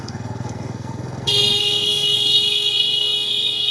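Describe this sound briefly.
An engine running with a fast, even pulse.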